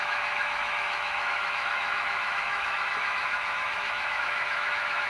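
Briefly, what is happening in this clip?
Model diesel locomotive's sound decoder playing a steady diesel engine sound through its small speaker as the GP10 consist runs, with light rolling noise from the wheels on the track.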